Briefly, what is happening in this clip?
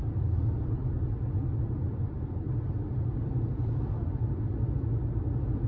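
Steady low rumble of road and tyre noise heard inside a car cabin while driving at highway speed.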